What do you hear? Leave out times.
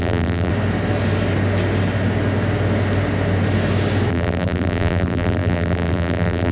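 A steady low hum with an even hiss over it: kitchen background noise beside a gas stove while a pot of tomatoes and spices fries.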